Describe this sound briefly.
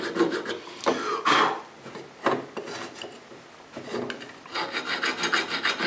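Needle file scraping back and forth on a small lead toy figure in a fast run of short strokes, with a couple of brief pauses and a few louder knocks.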